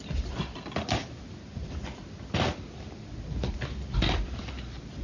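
Plastic DVD and Blu-ray cases knocking and clicking against each other as a stack of them is handled: a few faint, short clacks about a second and a half apart.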